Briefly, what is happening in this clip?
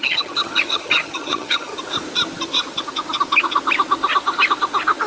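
Chukar partridge calling.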